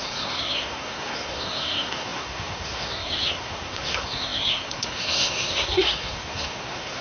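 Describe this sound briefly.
Outdoor ambience with birds chirping again and again in short falling calls, over a faint hiss and a thin steady high-pitched tone.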